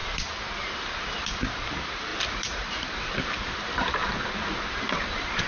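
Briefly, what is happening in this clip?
A handheld lighter struck again and again, about eight sharp clicks at uneven intervals, as it struggles to light wet kindling. Under it runs a steady hiss of damp forest ambience.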